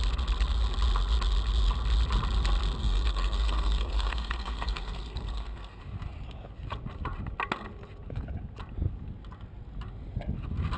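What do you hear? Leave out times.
Road bike riding on a paved path: wind rushing over a handlebar-mounted camera's microphone with tyre and road noise and occasional sharp clicks and rattles from bumps.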